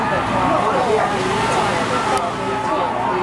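Several people talking at once, overlapping conversation among onlookers, with a single sharp click about two seconds in.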